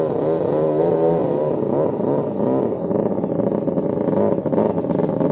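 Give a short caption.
Thai longtail racing boats running at speed, the engines loud with a pitch that keeps rising and falling as they rev.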